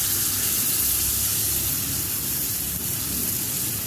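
Sauce sizzling with a steady hiss as it is poured from a pouch into a hot frying pan of lamb on a portable gas stove.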